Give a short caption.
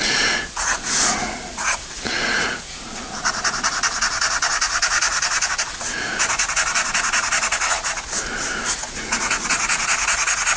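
Felt-tip marker rubbing quickly back and forth on paper, shading in a solid black area.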